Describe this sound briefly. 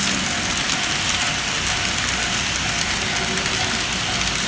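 N scale freight train rolling past on the layout track: a steady light rattle and fine clicking of many small wheels on the rails, with a faint steady hum.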